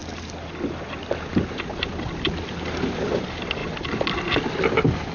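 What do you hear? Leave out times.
Small clicks and taps of metal hardware being handled as wing nuts are fitted onto the ends of a rower's carriage frame, over a steady low rumble of wind on the microphone.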